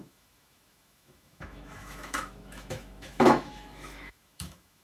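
Kitchen dishes clattering and knocking while a kitchen cupboard is rummaged through, a short run of knocks with the loudest about three and a half seconds in.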